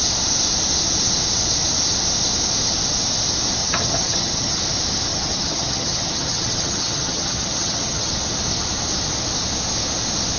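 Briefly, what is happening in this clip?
Steady outdoor background hiss, strongest in a high-pitched band.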